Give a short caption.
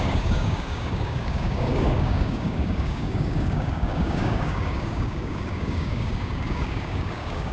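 Wind buffeting the camera microphone in a steady low rumble, with surf washing against the jetty rocks.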